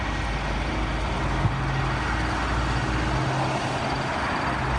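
Steady motor-vehicle noise: a low engine hum under an even rushing sound.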